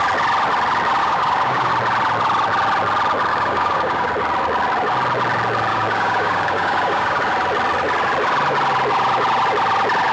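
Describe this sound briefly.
Banks of aluminium horn loudspeakers blaring a loud, steady siren-like tone.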